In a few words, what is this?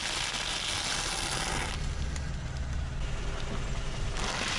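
tyre crushing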